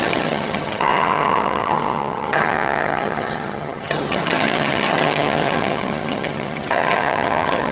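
Forearms and hands striking the wooden arms and trunk of a Wing Chun wooden dummy (mook yan jong) in a series of sharp wooden knocks. Four heavier strikes ring on longer than the rest.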